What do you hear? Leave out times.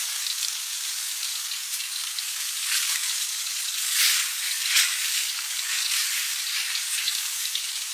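Batter-coated duck pieces deep-frying in hot oil: a steady sizzle with a few louder pops and crackles.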